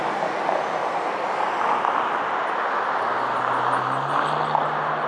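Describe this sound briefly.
Road traffic: a steady, loud rush of passing vehicles.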